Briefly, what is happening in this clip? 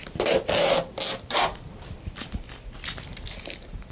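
A plastic protective cover rustling in a few quick, loud swishes as it is pulled off a printer.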